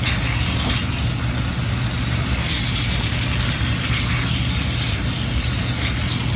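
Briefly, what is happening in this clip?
Pieces of bottle gourd, potato and ridge gourd sizzling steadily in a pan of oil and spices as they are sautéed and stirred with a spatula, over a steady low hum.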